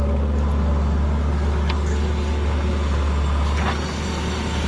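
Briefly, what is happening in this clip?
Diesel engines of a JCB backhoe loader and a tractor running steadily as the backhoe digs and dumps soil, with a few sharp clanks.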